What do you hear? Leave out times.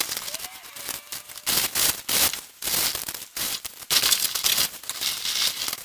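Cardboard parcel being unpacked: tape torn off, flaps opened and packing material rustling and crinkling in irregular bursts.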